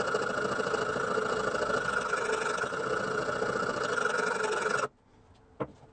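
A small motor running with a steady hum. It cuts off abruptly about four and a half seconds in, leaving near silence and a couple of faint clicks.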